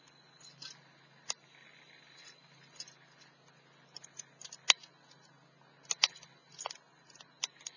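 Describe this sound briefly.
Wood fire crackling: irregular sharp pops and snaps, some in quick clusters.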